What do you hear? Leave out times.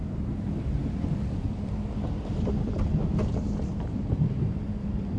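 Wind buffeting the microphone over a steady low hum.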